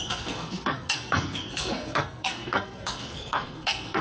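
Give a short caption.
A long, fast table tennis rally.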